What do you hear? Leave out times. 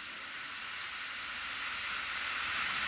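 Small homemade oscillating, double-acting steam engine running.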